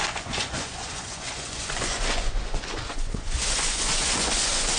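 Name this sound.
rustling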